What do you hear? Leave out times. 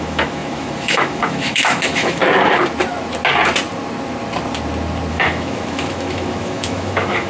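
Small metal audio plugs and adapters handled on a desk.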